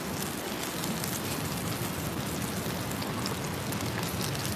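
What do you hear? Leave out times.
Pieces of marbled beef steak sizzling in a frying pan on a gas camp stove: a steady hiss with fine crackling of the fat.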